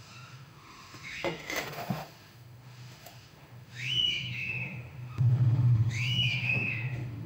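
Short, high whistle-like calls repeating about once every two seconds from about three and a half seconds in, over a low steady hum that starts about five and a half seconds in. A brief clatter comes around one and a half seconds in.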